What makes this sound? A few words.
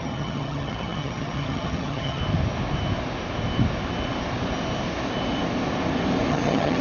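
train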